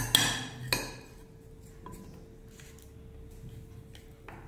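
A metal spoon scooping food in a glass dish, with a few sharp clinks and scrapes against the glass in the first second, then only faint small knocks.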